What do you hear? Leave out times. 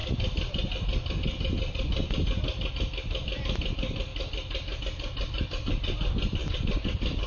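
Diesel engine of a narrow boat running steadily under way, a continuous low pulsing chug.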